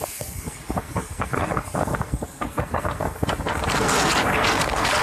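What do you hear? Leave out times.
Wind buffeting the microphone of a camera carried on a moving motorbike, loud and gusty, mixed with vehicle and road noise on a wet street.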